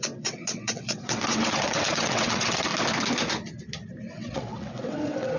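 Flock of domestic pigeons pecking grain off a hard floor: a quick run of sharp clicks, then a denser clatter of pecking. After a short lull, low pigeon coos sound near the end.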